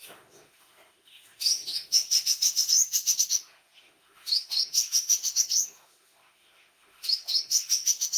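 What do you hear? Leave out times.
Brown-throated sunbird (wiceh) singing energetically.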